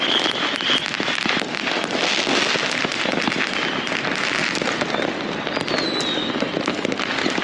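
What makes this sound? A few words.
fireworks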